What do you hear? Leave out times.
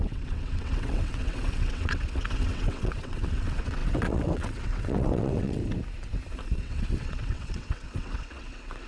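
Mountain bike riding over a dry dirt and loose-stone trail: tyres rolling over the gravel and the bike rattling and knocking over bumps, without a break.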